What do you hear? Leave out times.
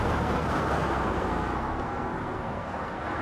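Road traffic going past, a steady rush of vehicle noise that swells and fades as vehicles pass.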